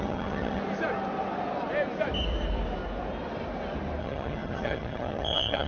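Arena murmur of voices and crowd, with a short, loud referee's whistle blast near the end.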